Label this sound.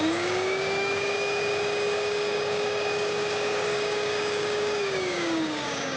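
vacuum motor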